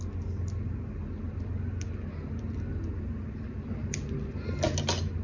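A steady low rumble underneath a few short, faint clicks: small scissors snipping the excess string off a beaded bracelet next to its knot, and the beads clicking in the hands.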